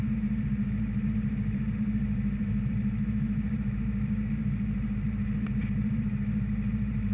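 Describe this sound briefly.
Honda CBR600RR's inline-four engine idling steadily, heard through the bike-mounted camera, with no revving.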